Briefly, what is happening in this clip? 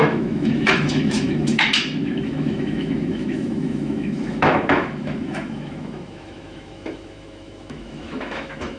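Kitchen cupboard doors and dishes being handled: a string of sharp knocks and clinks.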